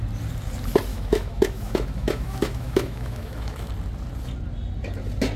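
Quick footsteps on a tiled pavement, about seven steps at roughly three a second, over a steady low street rumble.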